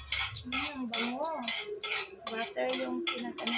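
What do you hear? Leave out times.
Metal spoon scraping and clinking against a stainless steel pan in quick, irregular strokes as garlic is stirred in melted butter, over a light sizzle of the garlic frying.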